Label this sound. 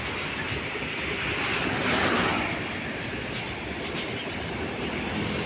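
freight train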